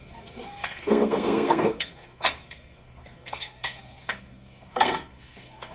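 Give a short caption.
Metal tools and scooter CVT parts clinking and clanking as a spanner works the drive pulley nut and the pulleys and belt of a Honda Vario 125 are taken off.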